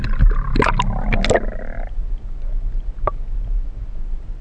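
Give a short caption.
Knocks and splashing as an action camera is plunged into the water.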